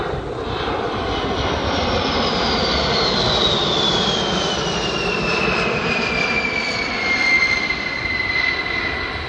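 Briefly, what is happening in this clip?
Boeing B-52 Stratofortress bomber flying past on its eight turbofan engines.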